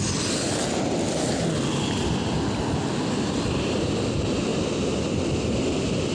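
Steady wind rumbling on the microphone over the wash of small waves on a sandy beach.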